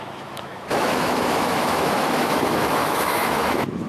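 Sea water washing against a harbour wall: a steady rush of surf noise that starts suddenly about a second in and cuts off just before the end, over a fainter hiss.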